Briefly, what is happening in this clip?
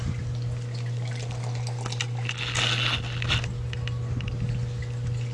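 Beer poured from a can into a glass, with the liquid running and foaming into a head.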